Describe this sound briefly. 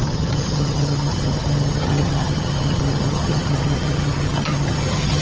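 Steady low machine hum under a hiss, with two faint clicks.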